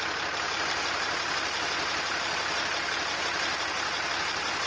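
2007 Dodge Ram pickup engine idling steadily, with the new A/C compressor's clutch engaged, pumping R-134a refrigerant into the system as it is charged.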